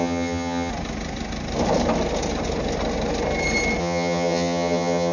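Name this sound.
tractor engine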